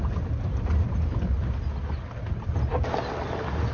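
Open-topped Maruti Gypsy safari jeep driving along a rough dirt track: a low engine-and-road rumble with irregular knocks and rattles from the body jolting over bumps. A rushing hiss of wind and tyre noise comes up about three seconds in.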